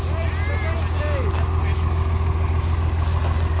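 Truck-mounted borewell drilling rig running steadily, a loud, even low drone. Faint calls sound over it, and a man starts speaking near the end.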